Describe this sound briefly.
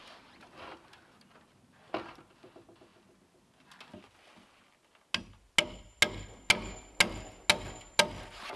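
Irregular knocks and scrapes of wood being handled.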